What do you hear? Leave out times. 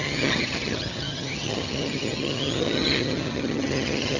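Redcat Terremoto V2 RC monster truck driving on its Turnigy XK-4074 2000KV brushless motor: a high whine that rises and falls in pitch with each burst of throttle, over the rough rumble of its tyres on paving blocks.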